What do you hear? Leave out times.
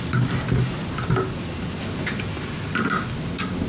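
Small screwdriver turning a tiny screw into a plastic model-truck frame part: faint, irregular clicks and creaks of plastic.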